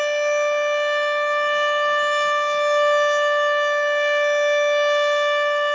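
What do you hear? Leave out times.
American Signal OM-120 outdoor warning siren sounding a loud, steady tone held at one pitch, with no rise or fall.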